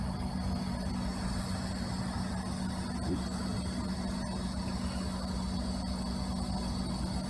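Steady low mechanical hum with a background hiss, like a running fan or appliance, and one short faint sound about three seconds in.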